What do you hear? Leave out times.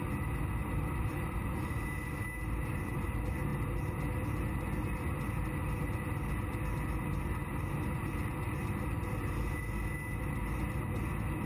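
A jet boat running at speed over waves: a loud, steady low rush of engine, wind and water, with a thin steady high whine running through it.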